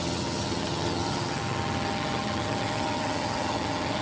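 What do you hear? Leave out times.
1995 Haas VF-3 CNC vertical mill running a cut, its spindle turning a cutter in a metal part under a spray of flood coolant: a loud, steady machine hum with several held tones over a hiss.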